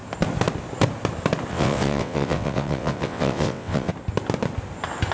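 Aerial fireworks display: a rapid barrage of shell bursts and bangs, several a second, thinning slightly near the end.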